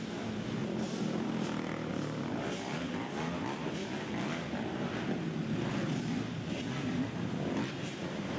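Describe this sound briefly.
Several racing quad ATV engines revving hard and easing off, overlapping one another, in an indoor dirt arena.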